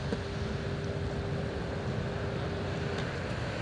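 Steady low rumble of outdoor beach background noise, with a faint steady tone held for about three seconds.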